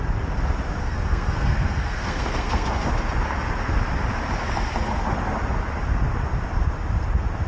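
Wind rumbling on an action camera's microphone, over the steady noise of street traffic.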